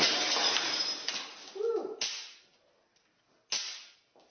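CRT picture tube of a powered-up 16-inch PC monitor, with no implosion band, imploding as a hammer strikes it: a sudden bang and about a second of shattering glass, then two more sharp cracks.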